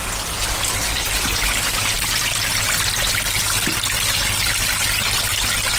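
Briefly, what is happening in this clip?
Water trickling and splashing steadily over rocks into a garden koi pond, with a few soft knocks now and then.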